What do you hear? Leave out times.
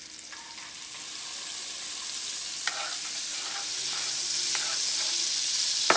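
Minced garlic sizzling in hot butter in frying pans.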